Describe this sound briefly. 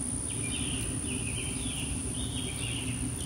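A bird calling.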